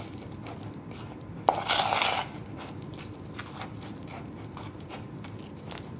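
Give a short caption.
A spoon stirring and scraping thick powdered-sugar icing around a bowl, faint.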